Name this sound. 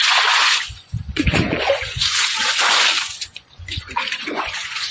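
water splashing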